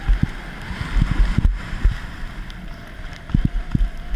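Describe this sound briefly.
Wind buffeting the camera's microphone in gusty low rumbles during a fast ski run, over a steady hiss of skis sliding on snow.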